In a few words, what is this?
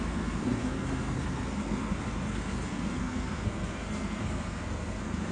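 traffic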